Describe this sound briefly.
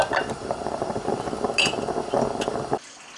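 Kitchen sounds: crockery and cutlery clinking, with a stovetop moka pot on a gas flame bubbling and sputtering as the coffee comes up. The clinks are sharp and scattered.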